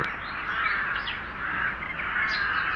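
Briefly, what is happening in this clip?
A large flock of crows cawing overhead, many short harsh calls overlapping in a continuous chorus.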